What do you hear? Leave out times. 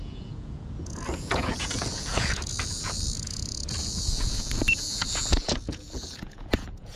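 A baitcasting fishing reel being cranked.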